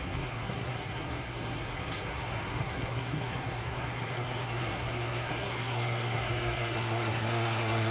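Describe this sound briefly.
Diesel semi truck pulling an aluminium end-dump trailer driving past close by.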